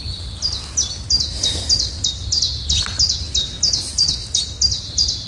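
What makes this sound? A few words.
bird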